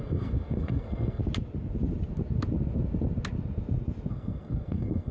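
Dashboard toggle switches clicking about four times as they are flipped, over a steady low rumble.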